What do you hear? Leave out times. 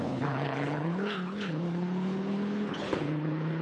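Audi quattro rally car's five-cylinder engine running hard through a stage, the revs rising and falling.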